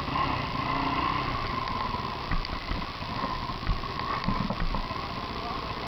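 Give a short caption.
Enduro motorcycle moving over rocky ground.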